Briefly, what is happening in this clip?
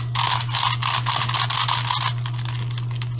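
Plastic gears and pieces of a new 3x3 gear cube clicking and rattling as its faces are turned quickly by hand.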